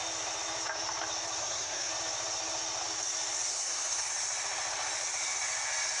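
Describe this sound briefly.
Large vertical band saw ripping a log lengthwise into slabs: a steady, high-pitched sawing noise from the blade in the wood, with the machine running underneath and no break.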